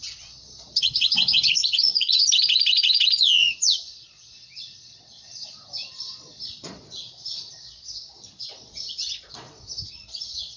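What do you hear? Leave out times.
Goldfinch mule (goldfinch × canary hybrid) singing in three bursts of fast, high trills and twitters, with softer twittering between them.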